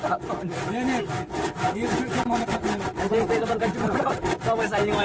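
Handsaw cutting through a wooden plank in steady back-and-forth strokes, about two strokes a second.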